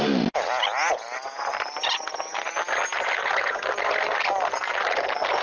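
Motorcycle ride: the engine runs under wind rushing over the microphone, and the wind noise grows louder from about five seconds in.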